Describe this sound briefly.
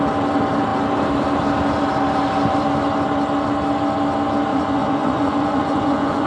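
Sur-Ron X electric dirt bike riding along, its motor and drive whining at a pitch that follows the speed.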